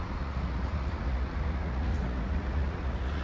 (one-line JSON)
{"title": "Ascolto il tuo cuore, città. I listen to your heart, city. Chapter CXIII - Valentino Park in summer at sunset soundwalk and soundscape in the time of COVID19: soundwalk & soundscape", "date": "2020-06-30 21:15:00", "description": "\"Valentino Park in summer at sunset soundwalk and soundscape in the time of COVID19\": soundwalk & soundscape\nChapter CXIII of Ascolto il tuo cuore, città. I listen to your heart, city\nTuesday, June 30th 2020. San Salvario district Turin, to Valentino park and back, one hundred-twelve days after (but day fifty-eight of Phase II and day forty-five of Phase IIB and day thirty-nine of Phase IIC and day 16th of Phase III) of emergency disposition due to the epidemic of COVID19.\nStart at 9:16 p.m. end at 10:03 p.m. duration of recording 46’50”; sunset was at 9:20 p.m.\nThe entire path is associated with a synchronized GPS track recorded in the (kmz, kml, gpx) files downloadable here:", "latitude": "45.06", "longitude": "7.69", "altitude": "221", "timezone": "Europe/Rome"}